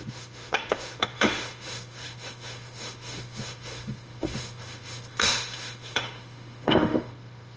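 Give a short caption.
Hands pressing, patting and stretching pizza dough on a floured wooden board: irregular soft thumps, taps and rubbing on the wood.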